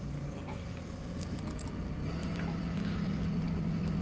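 Doosan 4.5-ton forklift's engine running steadily, heard from inside the cab, gradually getting louder as the truck drives on.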